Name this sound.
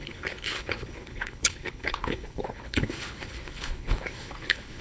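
chewing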